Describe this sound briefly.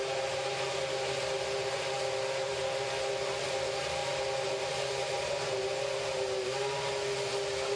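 McLaren MP4-23 Formula One car's Mercedes-Benz 2.4-litre V8 running at a loud, steady idle just after being started.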